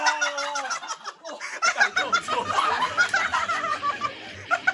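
A man's long, drawn-out shout just as the stick strikes the sole of his foot, followed by several people laughing hard.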